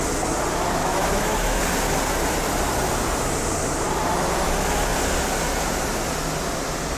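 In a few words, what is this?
rowing machine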